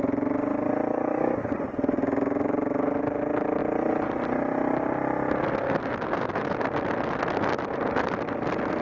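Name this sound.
motorcycle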